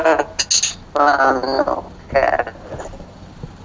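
A man's voice over a bad phone line, garbled and breaking up into short distorted fragments, the connection cutting in and out. After about three seconds it drops to a faint line hiss.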